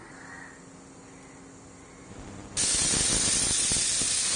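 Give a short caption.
Prestige pressure cooker whistle going off.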